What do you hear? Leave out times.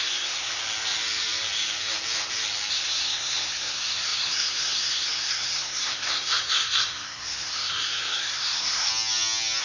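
Electric toothbrush buzzing against the teeth.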